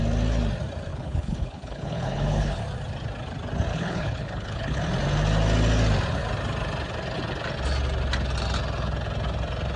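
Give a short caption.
Mitsubishi Pajero Sport SUV engine revving up and falling back again and again as it crawls over steep grassy mounds, with several rising-and-falling swells in pitch.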